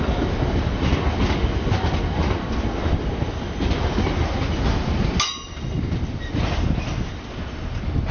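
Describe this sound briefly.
A freight train of covered bogie hopper wagons rolling past at close range: a steady rumble with the wheels clattering over rail joints.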